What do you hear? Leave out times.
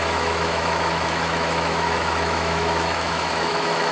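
Heavy engine idling steadily, a constant low drone.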